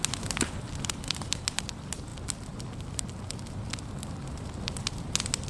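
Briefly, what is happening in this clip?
Wood campfire crackling, with many sharp irregular pops over a low steady hiss of burning.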